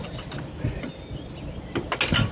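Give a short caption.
A 3/8-inch drive ratchet with a 21 mm socket clicking in short, irregular runs, with sharp metal knocks between them. It is loosening a tight strut mounting bolt a little at a time.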